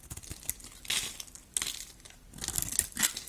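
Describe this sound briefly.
A knife cutting and carving a bar of very dry, hard soap close to the microphone.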